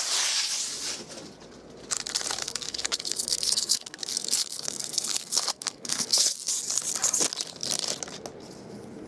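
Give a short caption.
Foil wrapper of a 2012 Bowman Draft baseball card pack crinkling and tearing open as it is handled, in bursts.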